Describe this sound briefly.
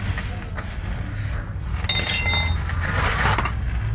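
Metal hand tools clinking.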